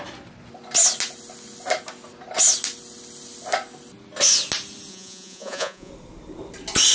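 TIG welder striking a series of short arcs on 1/8-inch stainless steel coupons: four brief hissing buzzes about a second and a half apart, each ending in a sharp click, over a steady low hum.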